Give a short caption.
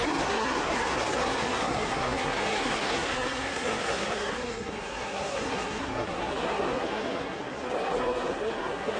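Freight train of covered sliding-wall wagons passing close at speed: a continuous rolling rumble and rush of wind.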